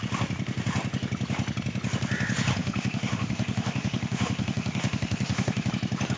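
A small engine running steadily, heard as a fast, even low putter with no change in speed. A few faint bird chirps sound over it.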